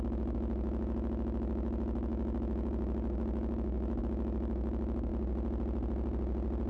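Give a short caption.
Motorcycle engine idling steadily through an SC Project aftermarket exhaust, loud, at one unchanging pitch throughout.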